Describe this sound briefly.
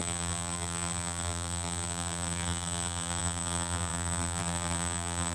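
Distant quadcopter's electric motors and propellers humming steadily as it hovers, holding position in loiter mode, alongside a thin steady high whine.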